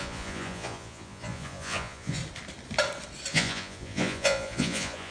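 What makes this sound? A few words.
cutlery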